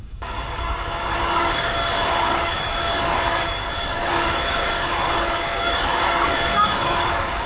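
Electric hand mixer running, its beaters whisking eggs and sugar in a metal bowl toward the thick ribbon stage. A steady whir that starts about half a second in and holds even.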